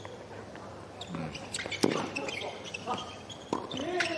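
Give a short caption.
Tennis ball struck by racquets and bouncing on a hard court during a doubles rally: sharp pops at irregular intervals.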